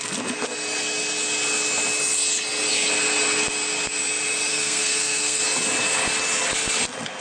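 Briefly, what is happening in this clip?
Numatic Henry canister vacuum cleaner running at full suction, its hose picking LEGO bricks off a carpet, the bricks clattering up the hose in scattered clicks.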